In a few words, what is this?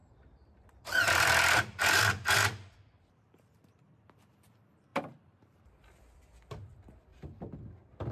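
drill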